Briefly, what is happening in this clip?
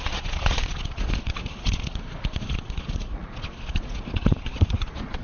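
Aluminum foil crinkling as hands roll it into a ring and press it into a pie crust: many small, irregular crackles.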